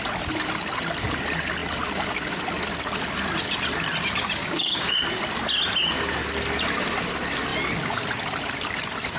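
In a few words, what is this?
bird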